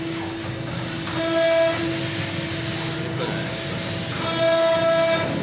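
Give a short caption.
CNC router spindle running with a steady high whine as its bit carves a relief pattern into a wooden door panel.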